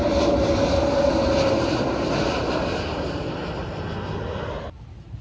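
Jet airliner passing low overhead: loud engine noise with a steady whine. It cuts off suddenly about four and a half seconds in, leaving faint wind noise.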